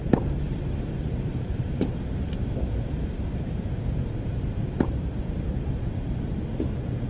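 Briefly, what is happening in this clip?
Tennis racket strikes.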